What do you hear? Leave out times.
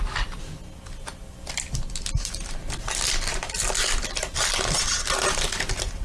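A foil trading-card pack crinkling and tearing as it is ripped open by hand, faint throughout.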